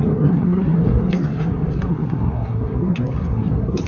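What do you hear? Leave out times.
Close-up chewing and mouth sounds of a person eating, with small clicks.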